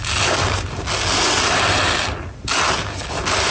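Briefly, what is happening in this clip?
Hands squeezing and crushing soaked, mushy Palmolive soap and a foam-covered sponge in a tub of sudsy water: wet squishing in repeated swells.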